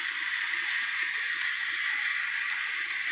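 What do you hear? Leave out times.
HO scale model intermodal train cars rolling along the track, a steady rolling hiss of small wheels on rail with scattered light clicks.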